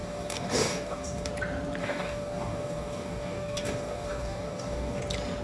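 Fried chicken being pulled apart with the fingers and chewed: faint, scattered crackles, squishes and small clicks of the crisp skin and meat, over a faint steady hum.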